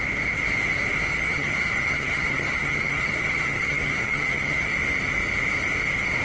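Night insects shrilling steadily on one high note, with a fainter chirp above it repeating about three times a second.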